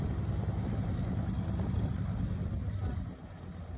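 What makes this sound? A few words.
aircraft engine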